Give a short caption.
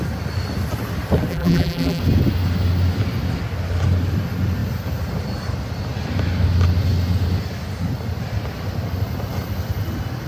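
BNSF double-stack container train rolling past close by: a steady low rumble of steel wheels on the rails, broken by a few brief metallic sounds from the cars.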